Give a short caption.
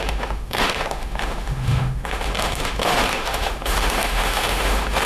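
Plastic mailer bag and bubble wrap crinkling and rustling as a bubble-wrapped package is pulled out of the opened bag.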